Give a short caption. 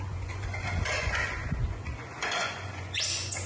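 Fruit and ceramic plates being set down on a tiled floor.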